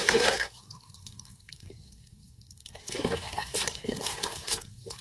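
A small handheld motorised spiral whisk whirring as it churns a bucket of liquid fertiliser mix, stopping about half a second in. Water then splashes and drips for a couple of seconds.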